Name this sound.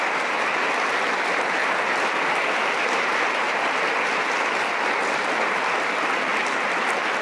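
audience applause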